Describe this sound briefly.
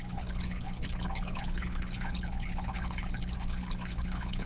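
Aquarium sound: water trickling and dripping from the tank's filter over a steady low electric hum from its pump.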